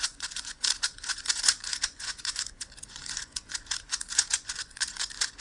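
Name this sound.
twisty puzzle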